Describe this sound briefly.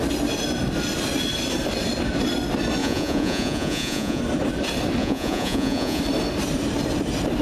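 TGV high-speed trainset rolling slowly past over the station's curved tracks and points, its wheels squealing in a wavering high tone with several higher screeching tones above a steady rumble of wheels on rail.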